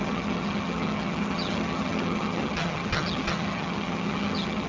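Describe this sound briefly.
A garbage truck's engine running with a steady low hum.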